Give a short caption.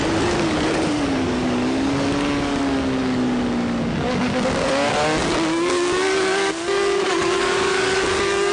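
Racing motorcycle engine, heard from on board, running flat out.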